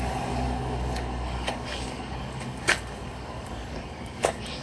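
Steady low rumble of an idling vehicle engine. Over it come four sharp taps of hands and sneakers striking asphalt during burpees, the loudest about four and a half seconds in.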